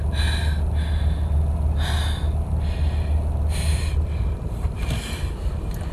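Steady low road and engine rumble inside a moving car's cabin, with four short breathy vocal sounds from the driver, roughly every one and a half seconds.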